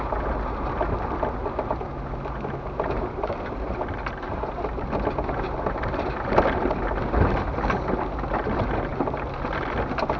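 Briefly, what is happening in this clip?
Off-road vehicle driving slowly along a rough dirt-and-gravel trail, heard from inside the cab: a low engine rumble under a steady crackle of tyres on stones and puddles, with scattered knocks from the bumpy track.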